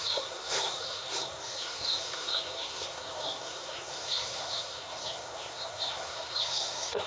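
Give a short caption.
Metal parts of a bicycle drum-brake hub and a steel wrench clinking and knocking against each other and the wooden table as the hub is taken apart.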